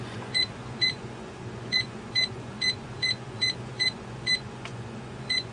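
Short, identical beeps of a phone's keypad, about a dozen pressed in quick uneven succession with a pause of about a second near the end: a phone number being keyed in to place a call.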